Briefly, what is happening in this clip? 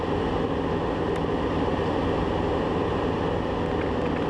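A Diamond DA40's engine and propeller drone steadily in cruise, heard inside the cockpit, with a few steady hum tones over a rushing noise.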